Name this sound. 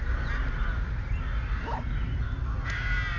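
crow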